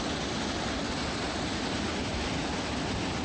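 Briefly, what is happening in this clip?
Waterfall pouring over rocks.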